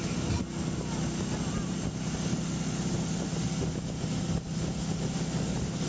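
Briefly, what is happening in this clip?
Towboat's engine running steadily at speed, with the rush of its wake and wind buffeting the microphone.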